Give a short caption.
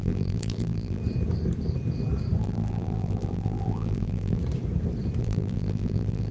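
Wood fire burning in a fireplace.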